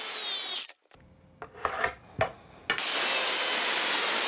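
Porter-Cable circular saw cutting through half-inch plywood: a steady rasping hiss with a thin high whine. The sound breaks off about a second in, leaving a few faint clicks and taps. The cut resumes about three seconds in.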